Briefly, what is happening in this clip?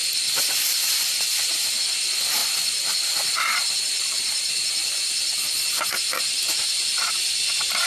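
Steady high-pitched drone of forest insects, with a few sharp clicks or taps.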